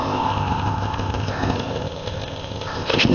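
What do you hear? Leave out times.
Two-stroke KTM 300 enduro dirt bike engines revving up and down.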